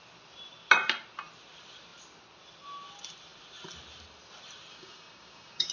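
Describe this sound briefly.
A steel spoon clinking against a glass bowl as turmeric and salt are added to mushrooms in water and stirred: a few sharp clinks.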